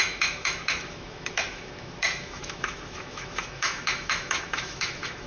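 Metal spoon stirring a thin flour-and-water batter in a small glass bowl, clinking against the glass in quick irregular taps, with a short lull in the middle. The stirring is working out lumps in the batter.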